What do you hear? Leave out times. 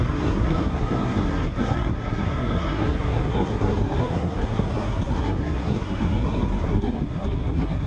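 Road noise heard while riding a motorbike through dense traffic: a steady mix of engine noise, tyre noise and passing cars and motorbikes, with wind buffeting the microphone.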